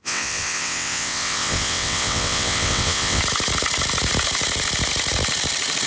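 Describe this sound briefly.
A few light clicks.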